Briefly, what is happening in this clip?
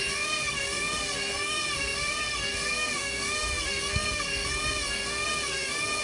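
Hoover front-loading washing machine's drum motor turning the drum with a heavy wet rug inside.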